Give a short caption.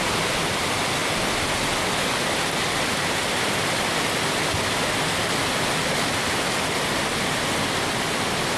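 Heavy rain falling steadily, a dense even hiss with no pauses.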